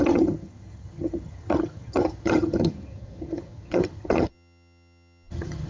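Plastic Littlest Pet Shop figurines being handled and set down on a tabletop: a string of light clicks and knocks, then about a second of dead silence and faint room hiss.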